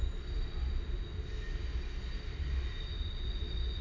nyc - penn station - amtrak train 70 (montreal to nyc) arriving at penn station
amtrak train 70 (montreal to nyc) coming to a halt as it arrives at penn station.
NY, USA, May 2009